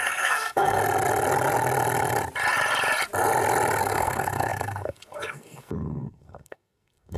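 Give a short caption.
Large dog growling, low and throaty, in long stretches broken by a few short pauses.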